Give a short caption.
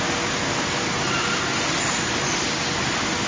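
ZYKM IV 900x2000 printing machine line running in production: a steady, even machine noise with a faint steady hum.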